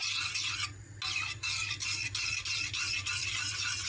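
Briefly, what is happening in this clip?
A metal spoon stirring milk and semolina in a stainless steel pot, scraping the bottom and sides in a steady rasp, with occasional clinks against the pot and a few brief pauses. The pudding is heating up and thickening.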